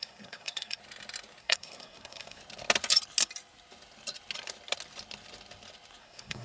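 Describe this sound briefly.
Light metallic clicks and clatters of expansion cards and bracket screws being handled inside an open 486 tower case.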